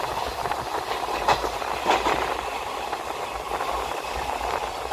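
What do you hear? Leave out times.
Indian Railways express passenger train running, heard from onboard: a steady rumble and rattle of the coaches, with a few sharp clicks.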